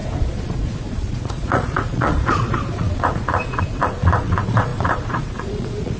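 Table tennis ball bounced repeatedly on the table by the server before serving: a run of about fifteen sharp, lightly ringing ticks, a few a second, starting about one and a half seconds in.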